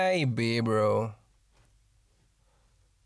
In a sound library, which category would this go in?
Speech > Solo speech